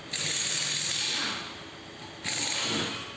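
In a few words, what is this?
air tool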